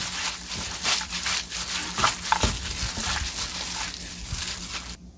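A hand in a thin plastic glove kneading boiled siraegi (dried radish greens) with soybean paste and dried anchovies in a pan: irregular crinkling of the glove and wet squishing of the greens. It cuts off suddenly about five seconds in.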